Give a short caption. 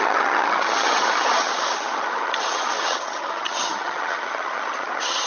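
Stiff-bristled push broom sweeping across concrete paving slabs.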